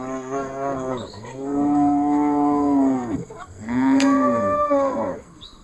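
Cattle mooing: three long calls one after another, each rising and then falling in pitch.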